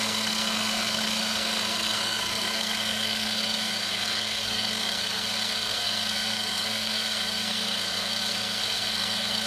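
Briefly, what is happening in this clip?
Benchtop mini milling machine running steadily with its spindle at about 2,900 rpm while an end mill cuts grooves into a metal plate: a constant motor hum with a high whine.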